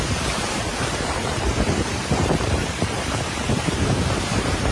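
Floodwater rushing along a flooded street, a steady rushing noise, with wind buffeting the microphone in low, gusty rumbles.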